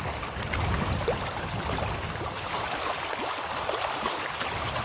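Small waves lapping and gurgling at the water's edge, with scattered light splashes and a low rumble of wind on the microphone about a second in.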